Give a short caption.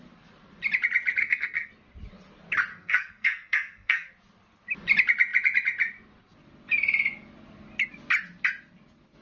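Yellow-vented bulbul singing loudly and repeatedly.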